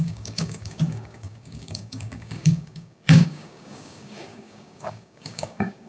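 Typing on a computer keyboard: a run of quick key presses, then one much louder single key strike about three and a half seconds in, followed by a few scattered clicks near the end.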